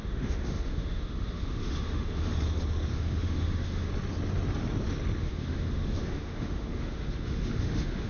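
Honda NC700X's parallel-twin engine running at a steady cruise, with a constant rush of wind and road noise.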